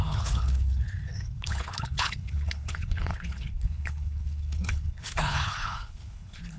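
Hands groping and scooping fish out of a muddy, water-filled hole: short wet splashes and squelches of water and mud, about three or four bursts, with scattered small slaps and clicks, over a steady low rumble.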